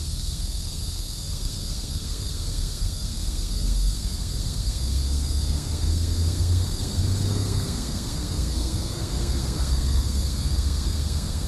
Zhoushan Rd., Da'an Dist. - Cicadas cry
Cicadas cry, Traffic Sound, Visitor, In the university entrance
28 June 2015, 17:04